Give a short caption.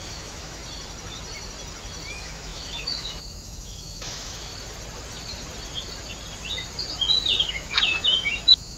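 Insects chirping.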